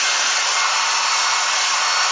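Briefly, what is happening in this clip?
Handheld electric hair dryer running steadily, an even rush of blowing air with a faint high whine, blown over a squirrel mount's damp fur to dry it.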